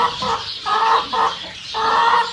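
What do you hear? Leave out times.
Barnyard chickens clucking on and off.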